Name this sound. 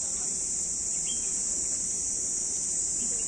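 insects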